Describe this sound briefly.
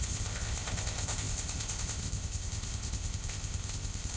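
MGA's four-cylinder engine being cold started on a temporary fuel bottle.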